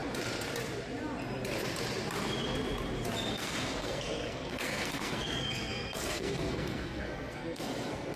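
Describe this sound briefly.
Badminton rackets striking a shuttlecock in a rally: sharp, irregular cracks echoing in a large gym hall, with brief high squeaks of shoes on the court floor and a background murmur of voices.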